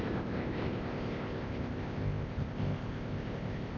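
Tornado wind and driven heavy rain rushing steadily outside, heard from indoors through glass doors.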